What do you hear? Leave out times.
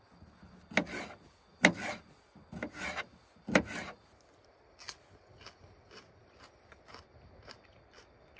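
Kitchen knife slicing a red bell pepper on a wooden cutting board.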